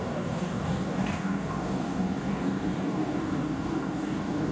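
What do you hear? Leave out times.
Steady low hum of field kitchen equipment running.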